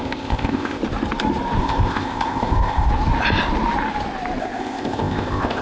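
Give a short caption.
Wind rumbling on the microphone while mountain bikes roll along a dirt trail, with tyre crunch and small clicks and rattles.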